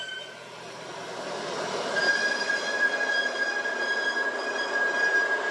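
Heavy trucks climbing a steep wet road, among them a UD Quester hauling two bulldozers on a lowbed trailer: a steady rumble of engines and tyres. Over it sits a high, steady squeal, heard briefly at the start and again from about two seconds in.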